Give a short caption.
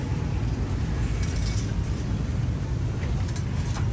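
Steady rumble of motor-vehicle traffic.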